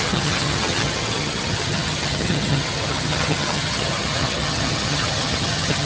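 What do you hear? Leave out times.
Waterfall pouring into a pool: a steady, loud rush of falling water.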